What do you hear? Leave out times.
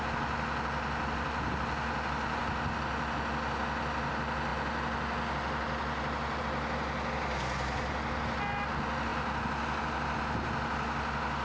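Diesel engines of two crawler excavators running steadily as they hold a steel beam between them, with brief shifts in the engine note a few times.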